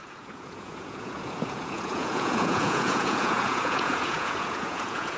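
Ocean surf on a sand beach: one wave's rush swells to a peak about two and a half seconds in, then slowly ebbs.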